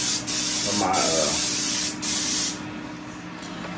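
Aerosol olive oil cooking spray hissing into a frying pan in several bursts with brief breaks, stopping just under two and a half seconds in.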